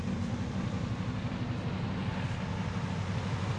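1965 Mercury Montclair's 390 V8 running steadily just after a cold start, with a loud, rough exhaust note through worn mufflers.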